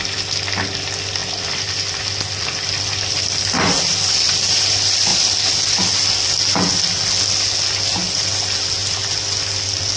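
Sliced onions sizzling in hot butter and oil in a nonstick kadai, stirred with a wooden spatula that knocks against the pan a few times, the sharpest knock about three and a half seconds in.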